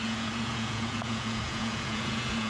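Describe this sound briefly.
Electric heat gun running steadily, its fan blowing hot air with a hum under it, warming vinyl to soften it for stretching over a seat.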